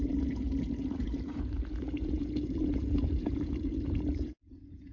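Country-chicken curry boiling in an open clay pot, a steady bubbling with small ticks. It cuts off abruptly about four and a half seconds in, leaving only faint background noise.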